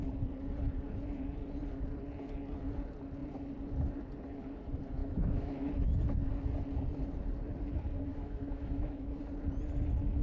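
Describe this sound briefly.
Riding noise from a bicycle rolling along a paved path: a steady hum under gusts of wind buffeting the microphone.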